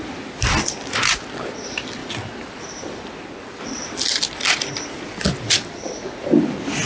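Bible pages being turned and loose sheets of paper handled close to a microphone: a scattering of brief, faint rustles and soft clicks.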